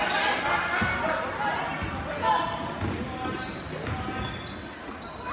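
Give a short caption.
Basketball game in a gymnasium: a ball bouncing on the hardwood court under a steady hubbub of indistinct spectator and player voices.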